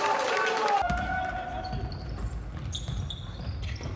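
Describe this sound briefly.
Live indoor basketball game sound in a gym: a ball bouncing on the court, with players and onlookers shouting and calling out.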